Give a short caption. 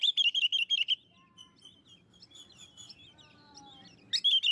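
Oriental magpie-robin (kacer) singing.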